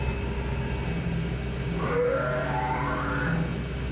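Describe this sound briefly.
Bridgeport VMC 500/16 vertical machining centre running a test program: a steady machine hum with several steady tones, and the axis drives whining through rapid traverse moves.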